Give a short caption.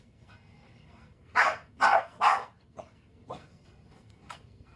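Small dog barking at a remote-control toy car: about a dozen short, sharp barks at uneven intervals.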